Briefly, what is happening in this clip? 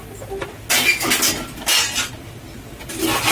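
Handling noises on a workbench: balsa wood sheets and small glue bottles picked up, tapped and set down, with irregular light clicks, knocks and scrapes.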